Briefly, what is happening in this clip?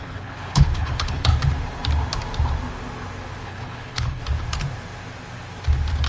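Computer keyboard typing in four short bursts with pauses between.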